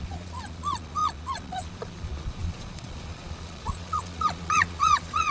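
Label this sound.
puppy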